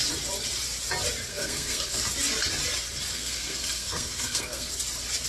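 Rice noodles sizzling in a steel wok while a wooden spatula stirs and scrapes them around the pan, with a few sharper scrapes against the metal.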